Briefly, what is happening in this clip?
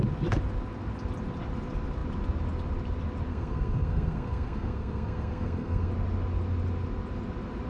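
A garden hose spray nozzle spraying water over raw salmon fillets on a plastic cooler lid.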